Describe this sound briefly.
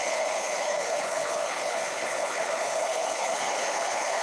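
Handheld hair dryer blowing steadily, its motor whining faintly.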